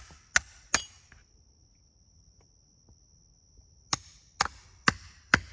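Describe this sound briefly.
Hammer blows on a steel stump vise set in oak rounds. Three quick strikes at the vise in the larger round.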